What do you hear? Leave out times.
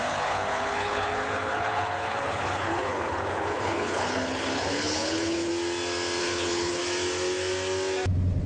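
The 606-cubic-inch naturally aspirated big-block Chevy V8 of a 1968 Chevelle running steadily at the drag strip starting line.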